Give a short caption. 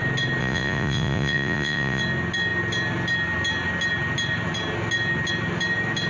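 A small amusement-park ride train running, heard from a seat in its open carriage: a continuous rumble with a constant high whine running through it.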